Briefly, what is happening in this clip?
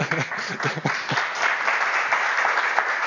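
Audience applauding, a roomful of people clapping steadily.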